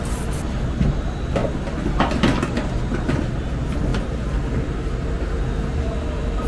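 Steady low rumble of restaurant kitchen equipment, with a faint steady hum and a few sharp clinks of metal utensils or dishes between about one and three seconds in.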